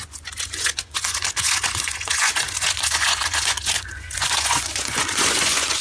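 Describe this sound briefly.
Clear plastic packaging crinkling and sheets of heavy 12x12-inch scrapbook paper rustling in an irregular run of crackles as a paper pad is slid out of its plastic sleeve and its top sheet lifted.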